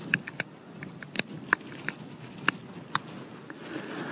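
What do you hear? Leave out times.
More than a dozen short, sharp, irregularly spaced clicks made with the mouth: small, odd noises meant to draw a curious dingo closer.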